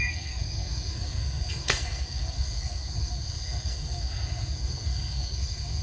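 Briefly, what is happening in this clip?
Steady high-pitched drone of forest insects, over a low rumble.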